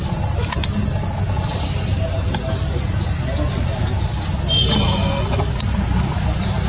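Outdoor ambience: a steady high insect drone over a low rumble, with a few sharp clicks and short high bird chirps around the middle.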